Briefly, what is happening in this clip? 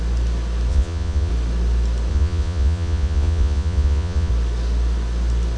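Steady low electrical hum with a faint hiss over it and no other sound.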